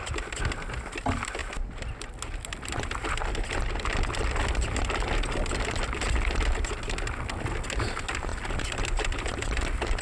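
Mountain bike riding down a rough, rocky trail: tyres crunching and clattering over loose stones, with dense irregular knocks and rattles from the bike and a steady low wind rumble on the microphone.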